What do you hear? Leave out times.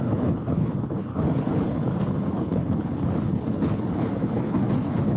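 Twin-engine jet airliner's engines at takeoff thrust during the takeoff roll: a steady rumble mixed with wind buffeting on the microphone.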